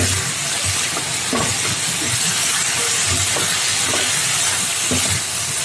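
Spatula stirring fried tempeh strips and chilies in a wok, with irregular scrapes and knocks against the pan over a steady sizzle of frying in the sauce.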